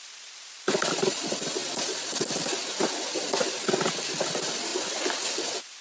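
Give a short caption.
Computer keyboard typing.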